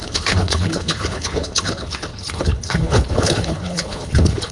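Pig chewing raw pumpkin, with many wet smacking and crunching clicks and low grunts now and then.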